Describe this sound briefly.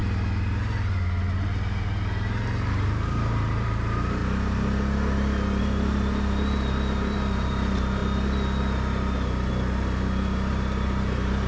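ATV engine running steadily as the quad is ridden along a rough forest track.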